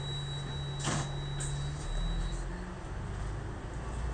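Alexander Dennis Enviro500 double-decker bus driving along, heard from inside the lower deck: a steady engine hum with road noise. A brief sharp knock about a second in is the loudest sound, and the engine note changes about two seconds in.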